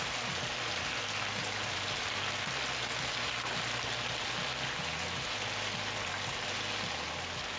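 Chicken wings sizzling steadily in a frying pan while honey glaze is brushed over them.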